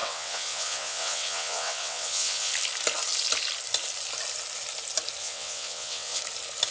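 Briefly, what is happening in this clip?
Freshly added sliced onions sizzling in hot refined oil in an aluminium pressure cooker.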